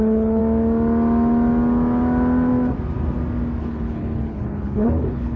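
Porsche 991.2 GT3 RS's naturally aspirated flat-six pulling under throttle, revs climbing steadily. About halfway through the throttle eases off and the engine runs quieter at steady revs, then gives a short rise in revs near the end.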